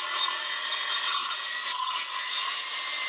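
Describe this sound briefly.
Milwaukee M18 Fuel 2982-20 8-inch cordless metal-cutting circular saw with a carbide blade, cutting through a steel I-beam. A few short knocks come first.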